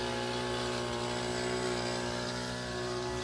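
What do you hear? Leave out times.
Motorised knapsack sprayer's pump running with a steady, even hum as it sprays the goats.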